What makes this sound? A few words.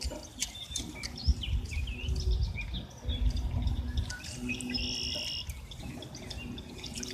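bird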